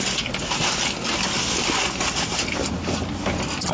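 Burrito wrapper crinkling and chewing while eating, a scatter of small irregular rustles and clicks.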